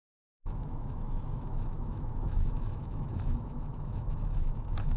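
Steady low rumble of a car's engine and road noise heard from inside the moving car, starting abruptly after a brief silence, with a faint click near the end.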